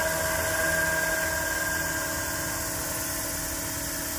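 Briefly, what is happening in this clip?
Radio-controlled scale Bell 429 helicopter in slow flight.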